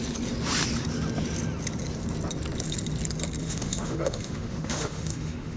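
Boat motor running with a steady low hum, with a few light clicks and knocks scattered over it.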